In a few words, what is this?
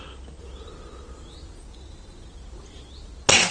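air rifle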